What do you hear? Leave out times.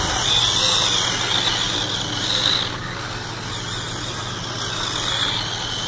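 Electric motor and gear drive of a Tamiya TL-01 radio-controlled rally car whining as the car speeds past several times. The whine rises and falls in pitch, over a steady low hum.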